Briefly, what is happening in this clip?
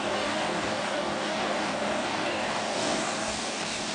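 Diced mushrooms sizzling in hot olive oil in a frying pan, a steady hiss with a faint hum beneath it.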